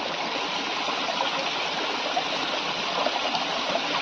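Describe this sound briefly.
A small stream of water pouring down over rocks.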